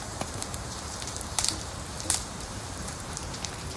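Open cooking fire crackling steadily, with a few sharp pops, the loudest near the middle.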